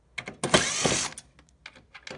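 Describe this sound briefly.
Cordless screw gun with a Phillips bit backing screws out of a dishwasher door panel, run in about six short bursts, with small clicks and handling between them.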